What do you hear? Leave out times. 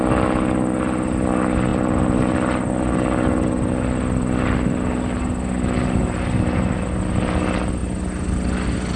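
Vintage biplane's piston engine and propeller droning steadily as the plane comes in low and lands.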